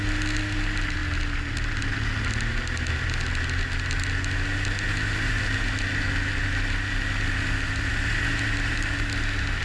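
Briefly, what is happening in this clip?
Yamaha Sidewinder snowmobile's turbocharged three-cylinder four-stroke engine running at trail speed, heard from aboard the sled.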